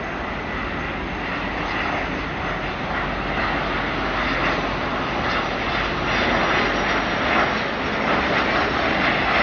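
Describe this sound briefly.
Single Williams FJ33 turbofan of a Cirrus Vision Jet climbing out after takeoff, heard from the ground as a steady rushing jet-engine noise.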